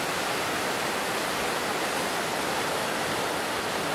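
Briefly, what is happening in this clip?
Whitewater rapids pouring through rock chutes: a loud, steady rushing of water.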